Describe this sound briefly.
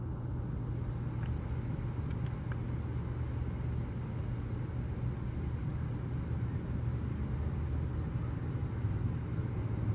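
Steady low rumble of distant road traffic.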